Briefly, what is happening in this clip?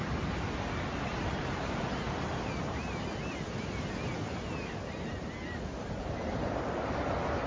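Heavy storm surf: rough sea waves breaking and foaming on the shore in a continuous rushing wash, with wind.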